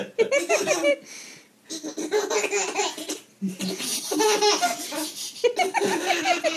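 A baby belly-laughing in several bursts with short pauses, tickled by a cat licking its toes.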